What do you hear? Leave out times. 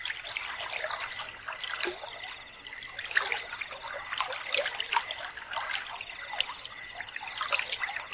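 Shallow river water trickling and babbling continuously over stones, with a steady, rapidly pulsing high-pitched trill of night insects running over it.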